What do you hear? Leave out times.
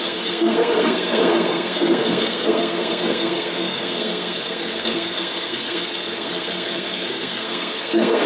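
Paludarium rain system running: water from an overhead rain bar falling onto the plants and the water below in a steady hiss.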